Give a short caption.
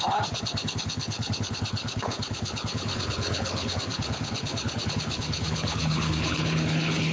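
Yamaha Mio Soul scooter's single-cylinder four-stroke engine, fitted with a Supra carburettor and running without an air filter, idling steadily.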